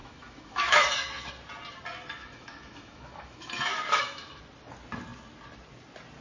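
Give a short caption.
Insulated stainless-steel water bottle handled while drinking: scattered light clicks and knocks.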